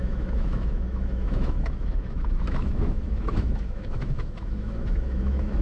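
A 4x4 driving on a bush track: steady low engine and road rumble, with scattered knocks and rattles, most of them in the middle.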